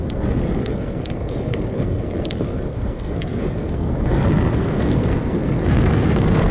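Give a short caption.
Wind buffeting a helmet-mounted camera's microphone during a fast mountain-bike descent, with the tyres rumbling over a dirt trail and scattered sharp clicks and rattles from the bike.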